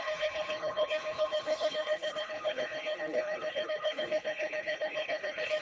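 Weather radio receiver's alert alarm beeping in a rapid, even pulse of about six beeps a second, signalling a severe thunderstorm warning. A fainter, higher steady tone runs under it for about the first two seconds.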